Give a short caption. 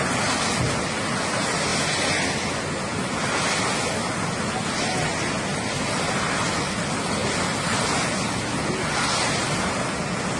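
Muddy floodwater rushing down a swollen river, a steady churning rush of water, with wind buffeting the microphone.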